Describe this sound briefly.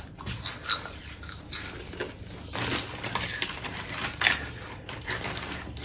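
Children chewing and crunching crisps: a scatter of short, faint, irregular crunches.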